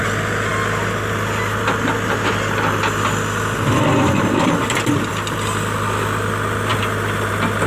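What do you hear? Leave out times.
JCB backhoe loader's diesel engine running steadily while the backhoe digs in rocky ground.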